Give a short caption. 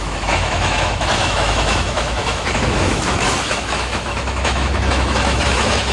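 Open-sided tour trolley moving along a dirt track: a steady low engine drone throughout.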